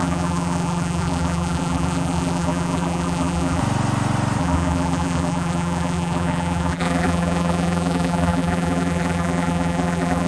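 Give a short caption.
Vintage garden tractor engine running steadily under way while towing a dump cart, heard close from the driver's seat.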